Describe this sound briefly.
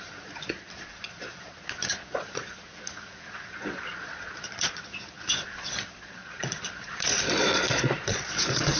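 Small metal tools clicking and tapping on a mechanical watch movement as the barrel ratchet wheel is fitted and screwed down.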